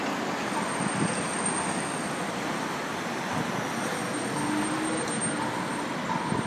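Steady city street ambience: a continuous hum of road traffic with no distinct events.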